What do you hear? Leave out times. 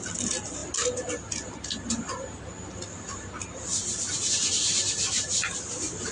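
Scissors cutting thin craft paper, faint: a few light clicks.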